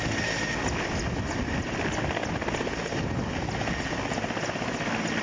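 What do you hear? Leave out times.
Indian Air Force Mi-17 helicopter running on the ground: steady turbine whine with the rotor noise underneath.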